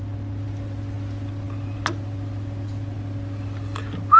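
A man whistles once into a CB radio microphone, a short whistle that holds its pitch and then falls away, to make the transmitter swing up in power on the meter. A steady low electrical hum runs underneath, with a sharp click about two seconds in.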